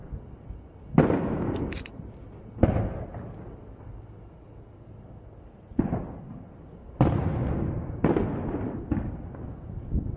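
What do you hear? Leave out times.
Aerial firework shells bursting about half a kilometre away: a series of about nine sharp booms at irregular intervals, each trailing off in a rolling rumble.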